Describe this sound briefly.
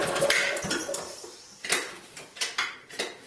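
Small military diesel generator engine being cranked over cold without catching.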